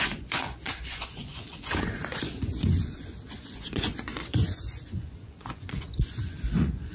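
A deck of tarot cards shuffled overhand in a quick run of clicks. Then cards are dealt onto a wooden tabletop with three soft thumps, the loudest about two and a half seconds in, and a light slide of fingers over the cards.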